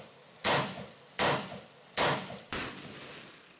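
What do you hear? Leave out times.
AK-pattern rifle fired in single shots.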